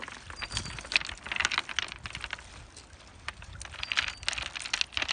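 Footsteps on a pebble beach: loose stones crunching and clicking underfoot in irregular clusters about every second or so.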